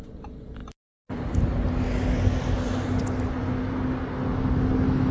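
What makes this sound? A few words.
vehicle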